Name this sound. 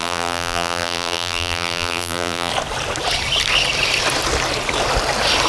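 fishing reel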